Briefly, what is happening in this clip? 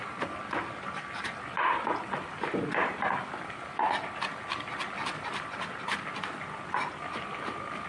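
Meat cleaver chopping garlic on a wooden cutting board: a run of irregular knocks of the blade on the board.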